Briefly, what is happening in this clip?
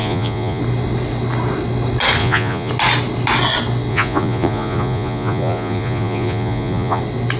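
Eating at a table.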